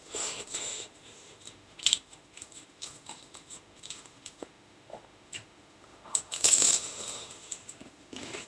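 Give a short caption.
Close-miked eating sounds: irregular crunching bites and chewing of a crispy fried dumpling and noodles, with mouth clicks between bites.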